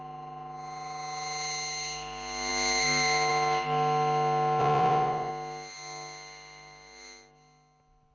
Rue Megevand, Besançon, France - borne voiture - mairie
micro Elektrosluch 3+
Festival Bien urbain
Jérome Fino & Somaticae
5 June, 15:00